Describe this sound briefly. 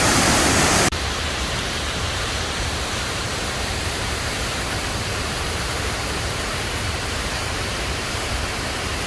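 Steady roar of Athabasca Falls, the Athabasca River pouring over rock ledges into a narrow gorge. The loudness jumps abruptly a few times.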